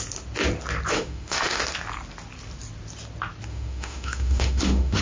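Hands squishing, folding and stretching pink slime mixed with foam beads. The slime gives off irregular sticky crackles and pops.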